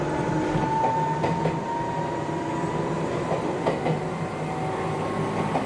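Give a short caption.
Jomo Electric Railway train, an ex-Keio Inokashira Line car heard from inside the cabin, pulling away and accelerating. The traction motors' whine rises steadily in pitch and levels off as the train reaches speed, with the wheels clacking over rail joints.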